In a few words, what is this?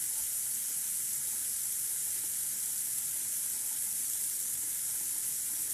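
water tap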